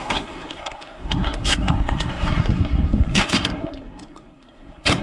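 Duck-hunting shotguns firing about five shots in quick succession, from two shooters. The last shot, near the end, is the sharpest, and two come close together just past the middle.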